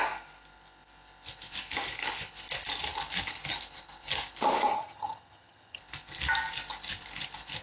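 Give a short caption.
A knife cutting kernels off fresh mielie (white corn) cobs, scraping down the cob, with the kernels dropping into a stainless steel bowl.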